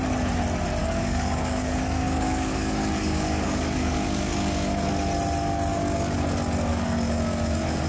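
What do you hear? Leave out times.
Excavator-mounted vibratory pile hammer running steadily as it drives a steel sheet pile, a loud constant drone with a low hum, mixed with the excavator's engine running under load.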